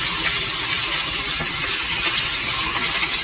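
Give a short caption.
Atlantic herring frying in hot oil in a pan, a steady sizzle, with a couple of sharp clicks.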